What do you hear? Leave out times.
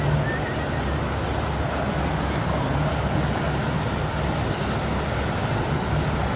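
Steady low engine hum of a motor-driven replica galleon tour boat passing close by, with rushing water and wind noise.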